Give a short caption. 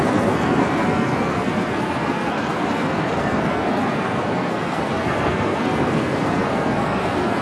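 Sea surf washing over a rocky shore.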